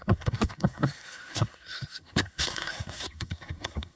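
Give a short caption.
Handling noise from a tablet camera mount being adjusted.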